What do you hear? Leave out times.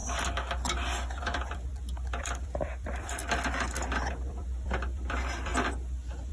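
Hands moving heat-resistant wires and plastic wire connectors inside an oven's wiring compartment: irregular soft rustles with a few sharp clicks, over a steady low hum.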